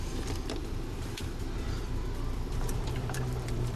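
Car engine running with a steady low hum, heard from inside the cabin while driving along a rough dirt track, with a few sharp knocks and rattles from the bumps.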